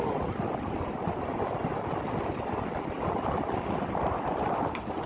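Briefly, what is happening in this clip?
Wind noise on the microphone and tyre rumble from a mountain bike rolling fast, with a few faint clicks from the bike.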